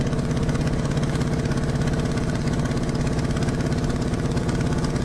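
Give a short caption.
Motorcycle engine running at a steady, even pace while the bike is ridden.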